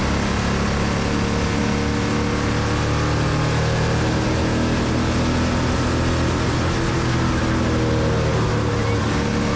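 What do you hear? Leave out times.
Bandolero race car engine, a Briggs & Stratton single-cylinder, running hard at racing speed.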